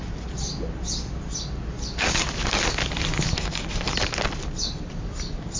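Plastic bag of potting soil crinkling and rustling for about two seconds as a hand digs into the soil, starting about two seconds in. Under it, a steady series of high chirps repeats about twice a second.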